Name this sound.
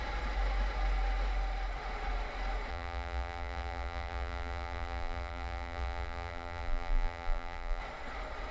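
car engine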